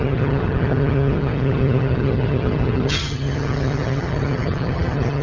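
Diesel semi-truck engine idling steadily, and about three seconds in a sudden short blast of air from the air dryer's purge valve as the truck's air tanks reach full pressure. Purging this often is, by the driver's account, the sign of a governor that is not working or a massive air leak, which keeps the air compressor running constantly.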